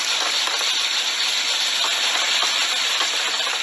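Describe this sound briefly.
Thick three-cup sauce bubbling and sizzling steadily around chicken wings in a stainless frying pan over high heat as it reduces.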